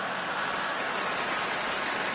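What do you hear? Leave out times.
Large audience laughing and applauding together in a steady wash of clapping and laughter.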